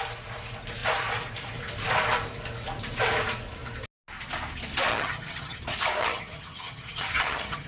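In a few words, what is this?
water splashing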